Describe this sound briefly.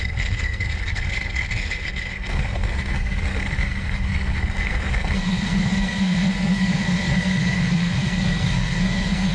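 Yamaha 115 outboard motor running at speed with the boat planing, under rushing wind and water noise.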